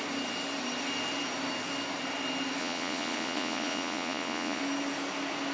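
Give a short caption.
Boeing 747-400D jet airliner's engines running with a steady whine and high whistle during pushback.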